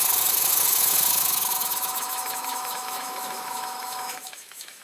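Stuart S50 model horizontal steam engine running smoothly on compressed air: fast, even exhaust puffs over a steady hiss, slowing and getting quieter, then cutting off about four and a half seconds in.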